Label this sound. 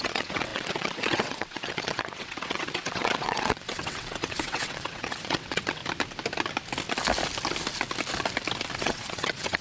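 rain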